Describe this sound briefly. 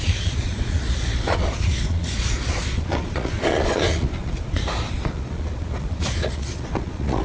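Hands handling a tablet in its cardboard box: scattered rubs, scrapes and light taps of fingers on the cardboard and the tablet's film-covered screen.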